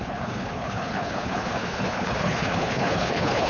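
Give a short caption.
Container freight train approaching and passing through the station at speed.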